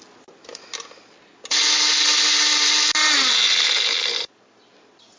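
Personal bullet-style blender grinding dry-roasted whole spices (coriander, cumin, cinnamon, cardamom, cloves, fennel) to powder. A few light knocks come first, then the motor runs loud for about three seconds with a brief break, its pitch sagging in the last second before it cuts off suddenly.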